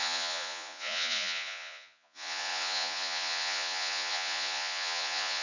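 Small electric gear motor of a model ship's deck-crane winch running steadily as it lowers the daughter boat onto the deck. It stops briefly about two seconds in, then runs again.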